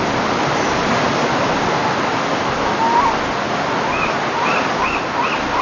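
Steady wash of ocean surf against the rocks. From about three seconds in, a small bird calls in a quick, regular run of short chirps.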